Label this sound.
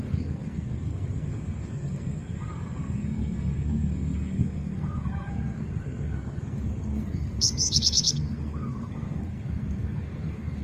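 songbird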